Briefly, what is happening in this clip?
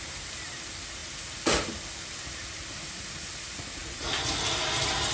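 Onion, celery and garlic sizzling faintly in olive oil in a pan.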